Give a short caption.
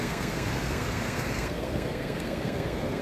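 Steady rain falling on wet concrete pavement, an even hiss of spatter.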